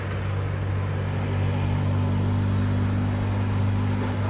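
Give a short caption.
A road vehicle's engine running nearby.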